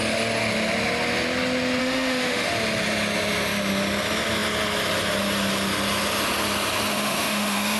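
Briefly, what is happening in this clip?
Light Pro pulling tractor's turbocharged diesel engine running at full throttle as it drags the weight sled down the track.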